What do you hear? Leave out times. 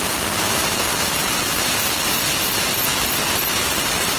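Tormach PCNC 770 CNC mill drilling holes in an aluminum pallet with a 13/64-inch drill bit, under a steady hiss from the coolant spray nozzle aimed at the bit.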